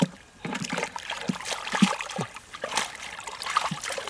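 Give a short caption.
Hands sloshing and splashing through shallow muddy water while groping for fish, in a run of irregular splashes.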